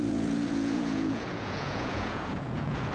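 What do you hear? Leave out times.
Motor-vehicle engines running and revving, pitch wavering with the throttle. The sound swells and fades several times, as machines come close and move off again.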